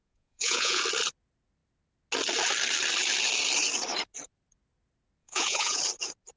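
Thin paper napkin crinkling as its printed top ply is peeled away from the backing ply, in three bursts, the middle one the longest.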